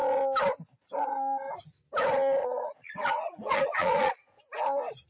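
Hunting dogs baying and barking into a burrow mouth, a run of about seven drawn-out bays with short gaps: the dogs have a paca holed up in its burrow.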